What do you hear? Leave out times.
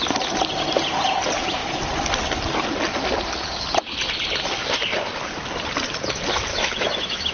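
Small birds chirping and whistling continuously from waterside trees, over a light trickle and splash of shallow water.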